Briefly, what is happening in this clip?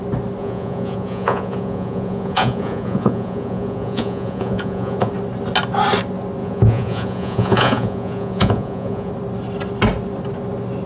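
Metal projector housing handled on a wooden tabletop: scattered knocks and clicks.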